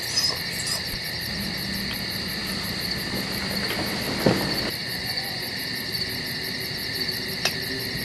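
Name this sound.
pet animal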